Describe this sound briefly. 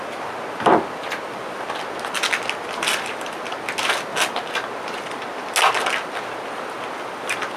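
Shiny trading-card pack wrapper crinkling and tearing open and cards being handled: a scatter of small crackles and clicks.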